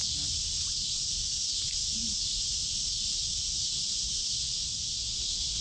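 A dense insect chorus, such as crickets and katydids, making a steady high-pitched drone that never lets up, over a faint low rumble, with one small click about one and a half seconds in.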